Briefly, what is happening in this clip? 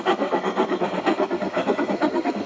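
Bachmann large-scale Shay model locomotive chuffing as it runs.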